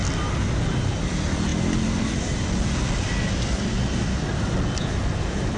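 Steady city street traffic noise, a loud low rumble of passing vehicles, with a few faint clicks.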